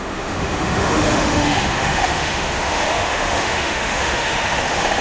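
Siemens Vectron electric locomotive and InterCity passenger coaches passing on the main line: a steady rush of wheels on rail that swells about a second in and begins to fade at the very end.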